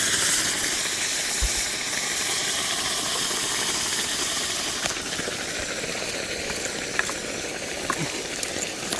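Hot stones hissing in water during stone boiling: a steady steam hiss that starts suddenly and eases slightly, with a few faint knocks.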